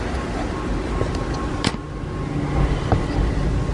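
Handling noise from a handheld camera being moved: a low, steady rumble with a sharp click about two seconds in and a fainter click about a second later.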